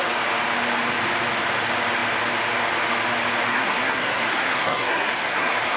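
Steady background hiss with a faint low hum, and a few faint clicks just after the start and again around five seconds in.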